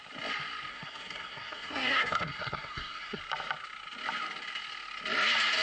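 Husqvarna enduro dirt bike's engine revving in surges as it climbs a rough trail, its pitch rising and falling, loudest about one and a half seconds in and again near the end. Short clatter and knocks from the bike working over the ground.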